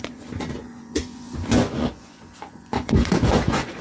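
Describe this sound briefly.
Handling noise from loading a DVD player: an irregular series of knocks, clicks and rustles as a disc is set into the player's disc tray and the tray shuts, with the phone being moved about.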